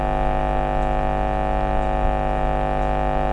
Sound effects > Objects / House appliances
Fridge electrical sound
appliance, electrical